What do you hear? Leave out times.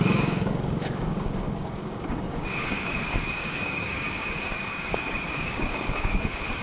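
Outdoor road noise during a mountain-bike ride.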